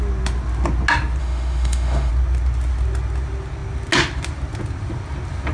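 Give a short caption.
Metal spoon clinking and knocking against a glass bowl and a nonstick pan as butter is scooped in and pushed around.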